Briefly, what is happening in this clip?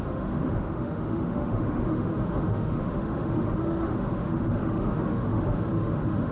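A car driving steadily on a concrete highway, heard from inside the cabin through a dash cam's built-in microphone: an even, low rumble of tyre and engine noise.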